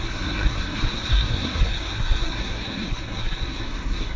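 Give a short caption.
Dirt bike engine running hard under riding load.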